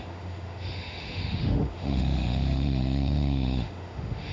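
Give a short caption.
A sleeping woman snoring very loudly.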